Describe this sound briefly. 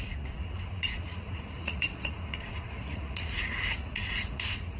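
Oil paint being mixed on a palette: scattered short scrapes and light clicks.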